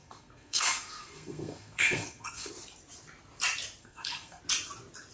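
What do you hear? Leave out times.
Eating sounds.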